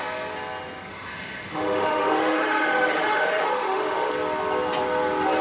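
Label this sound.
train horn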